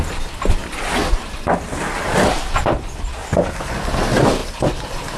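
Footsteps with irregular knocks and scuffs, a knock every second or so.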